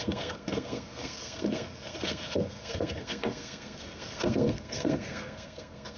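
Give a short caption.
Wooden cross pieces being worked into slots by hand: irregular knocks of wood on wood, with scraping and rubbing as the pieces slide in.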